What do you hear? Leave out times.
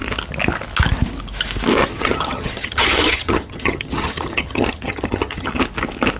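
Close-miked chewing of raw carabinero shrimp: a dense, irregular run of wet mouth clicks and crunches.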